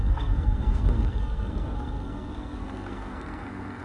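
Blender motor running at speed, puréeing a batch of curry with its cooked vegetables and fruit; rough and louder for the first second or so, then steady.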